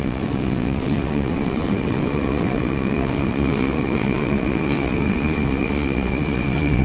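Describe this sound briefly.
Moscow Metro 81-775/776/777 train arriving at the platform.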